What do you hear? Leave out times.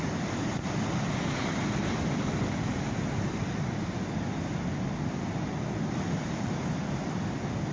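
Heavy ocean surf.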